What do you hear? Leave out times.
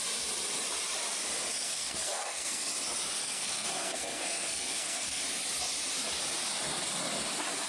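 High-pressure washer jet spraying water onto a car's wheel, tyre and door sill: a loud, steady hiss that shifts in tone as the jet moves over different surfaces.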